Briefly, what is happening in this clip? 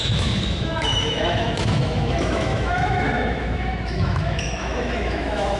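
Pickleball paddles hitting the hollow plastic ball in a run of sharp pops, with more hits from neighbouring courts, echoing in a large gym.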